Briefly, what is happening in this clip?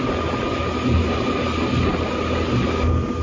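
Motorboat under way: its engine running steadily over a loud rush of wind and water.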